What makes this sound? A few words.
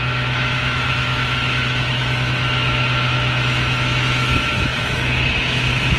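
windrower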